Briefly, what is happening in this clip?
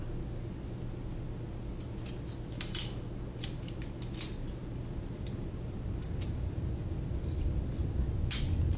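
Light clicks and taps of carbon-fibre drone frame plates, arms and small screws being handled and fitted together, over a steady low hum.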